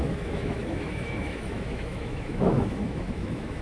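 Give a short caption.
Diesel excavators and a tracked loader working, a steady low rumble. A few heavier low thuds stand out.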